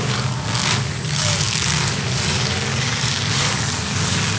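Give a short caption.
Several demolition derby cars' engines running hard together, loud and continuous, with the pitch rising and falling as they rev.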